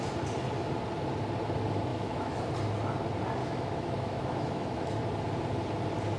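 A steady hum with several held tones, unchanging through the stretch, with no speech.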